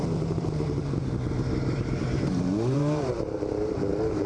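Snowmobile engine running under way, steady, with a quick rev that rises and falls back about three seconds in.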